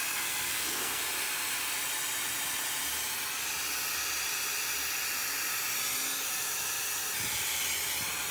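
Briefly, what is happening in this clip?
Steady, loud rushing hiss of air from a running motor-driven machine.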